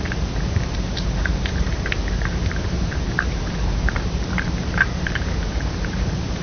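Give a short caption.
Mother dog licking and nibbling a newborn puppy: faint, irregular wet licking and smacking clicks, a few louder ones scattered through.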